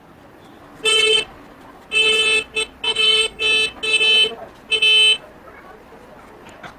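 A horn sounding in a run of about six short, irregularly spaced honks at one steady pitch.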